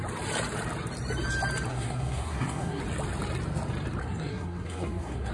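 Shallow water lapping and sloshing at a rocky shoreline as a person wades in, over a steady low rumble.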